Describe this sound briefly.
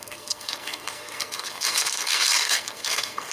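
A knife slicing through a roasted ribeye steak on parchment paper, the blade scraping and crinkling the paper in short irregular strokes.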